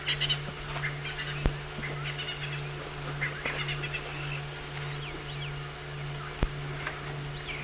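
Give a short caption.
Scattered short bird chirps and calls over a steady, faintly pulsing low hum, with a few single faint clicks.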